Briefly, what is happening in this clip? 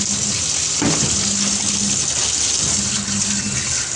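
Tap water running and splashing while clothes are washed by hand, over a steady hiss.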